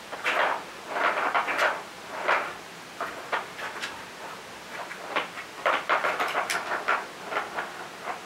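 A plastic ball rattling and rolling in the plastic track of a Catit Senses Circuit cat toy as a cat bats it with its paw. The clattering comes in irregular bursts, with a quieter stretch midway.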